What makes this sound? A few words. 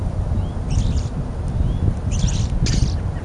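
starling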